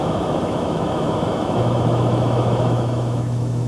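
Static hiss from a radio-astronomy receiver's audio output: radio noise picked up from space, made audible. A steady low hum joins about two seconds in, and the higher hiss thins out near the end.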